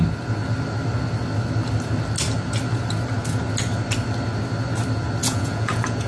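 Scattered sharp clicks and cracks of snow crab shell being picked at and pulled apart, the loudest about two and a half seconds in, over a steady low hum.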